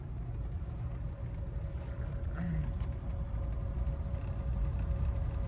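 Maruti 800 driving, heard from inside the cabin: a steady low rumble of engine and road noise with a faint steady whine over it.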